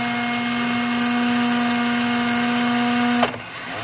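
DeWALT DCE570 cordless adhesive gun's motor driving the plunger with the trigger pulled all the way and the speed dial at 6: a steady whine that cuts off about three and a half seconds in when the trigger is released. It then whirs briefly again with rising pitch as the anti-drip feature backs the plunger up.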